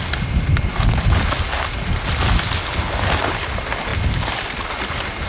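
Brush rustling and twigs cracking as a person crawls out through briar-covered tree fall, over a low uneven rumble of camera handling.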